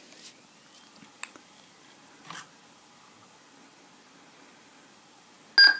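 Dell Latitude D620 laptop starting up: near silence with a faint click, then two quick, loud, high beeps from its speaker near the end as the boot screen warns that the AC power adapter type cannot be determined.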